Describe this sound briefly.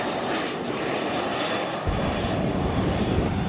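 Business-jet turbofan engines running at taxi power.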